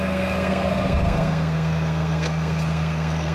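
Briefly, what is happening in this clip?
Large mobile crane's engine and hydraulics working as it swings a precast concrete culvert section: a steady low hum under a whine of several tones.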